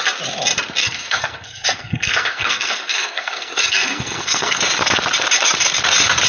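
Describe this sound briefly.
Bicycle riding over a rough lane: irregular metallic clicks and rattles from the bike over a steady hiss.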